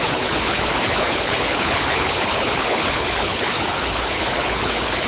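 Heavy rain pouring steadily onto pavement and puddles, an even, unbroken hiss.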